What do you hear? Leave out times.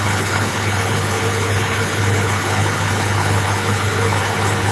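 Indesit front-loading washing machine running with a steady motor hum as the drum turns.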